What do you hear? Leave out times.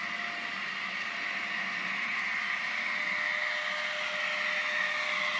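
HO-scale model electric locomotive approaching on the track, its motor whirring steadily with wheels running on the rails, growing gradually louder.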